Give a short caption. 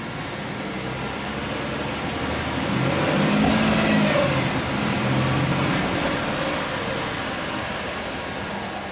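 Cabin noise of a Mercedes-Benz Conecto G articulated city bus under way.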